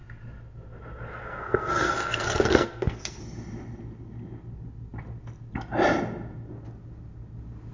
Sound effects > Objects / House appliances
Moving and Handling Tea Cup
A tea cup and doing things with it.
cup, mug, slide, spoon, tea